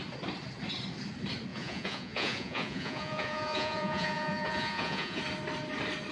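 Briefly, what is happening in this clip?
Freight train's grain hopper wagons rolling past, their wheels clattering over the rail joints in a steady run of clicks.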